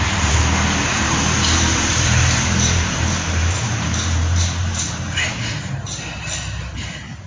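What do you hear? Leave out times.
Outdoor ambience.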